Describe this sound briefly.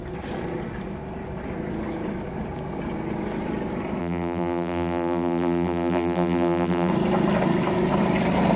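Model steam boat's small 8 cc four-cylinder V single-acting steam engine running with a steady hum, growing louder as the boat comes closer.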